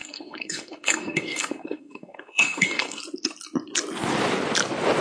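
Close-miked eating of spaghetti: wet chewing and mouth sounds with many small clicks, a sharp click about halfway through, then a longer, louder noisy stretch as a forkful of spaghetti goes into the mouth.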